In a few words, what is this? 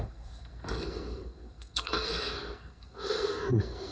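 breathing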